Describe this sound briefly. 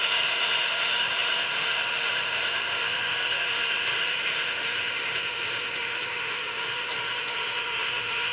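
Model railroad train running past: a steady whir from the locomotive's electric motor and the wheels rolling on the track.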